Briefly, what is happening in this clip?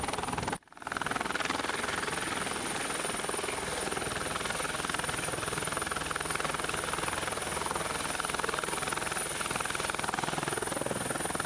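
Eurocopter EC120 Colibri helicopter running close by.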